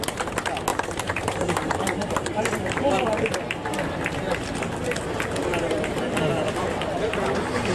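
A crowd clapping, many irregular hand claps. From about two and a half seconds in, a babble of many voices grows over the clapping.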